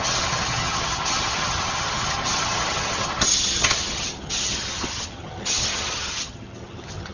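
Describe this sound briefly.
Compressed-air spray gun hissing as it sprays finish onto a carved wooden panel: a long steady pass broken by short pauses.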